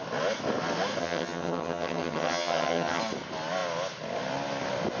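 Several enduro dirt bikes' engines running, revving up and down in quick wavers as the riders come down a rutted dirt slope.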